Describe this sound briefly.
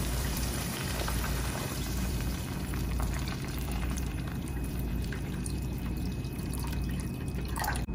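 Water poured steadily from a plastic jug into a pan of browned ground meat and vegetables, splashing as the pan fills.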